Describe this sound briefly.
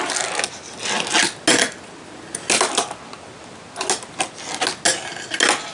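Fingerboard working a homemade fingerboard park: an irregular string of sharp pops, clacks and landings from ollies and flip tricks, broken by a few short scraping grinds and slides along the rails and ledges.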